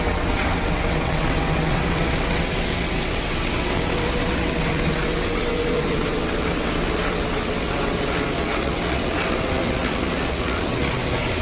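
Double Sher thresher running steadily under load, threshing freshly cut, still-wet moong (green gram): a loud, even mechanical din over a constant low hum.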